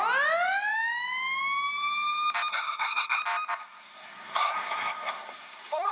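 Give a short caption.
Siren of a fire department paramedic squad as it pulls out: one long wail that slides slowly down.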